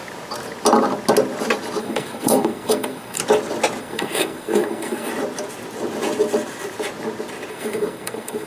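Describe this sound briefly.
Hands handling and routing the microwave oven's high-voltage transformer wires.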